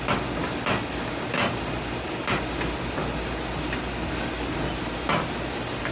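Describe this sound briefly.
Spatula knocking and scraping against a frying pan while scrambled eggs are turned and broken up: a handful of sharp, irregular taps.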